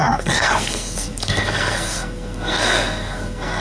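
A man's voice in a soft, breathy stretch: a brief voiced sound at the start, then quiet whispering and breaths.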